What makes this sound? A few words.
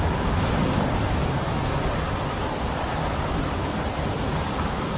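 model train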